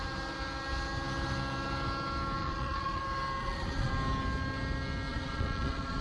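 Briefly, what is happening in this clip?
Nitro-powered Thunder Tiger Raptor 50 Titan RC helicopter in flight: its glow engine and rotors make a steady whine whose pitch drifts slowly up and down.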